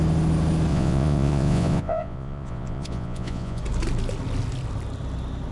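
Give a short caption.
Boat's outboard motor running steadily under way, a loud even hum.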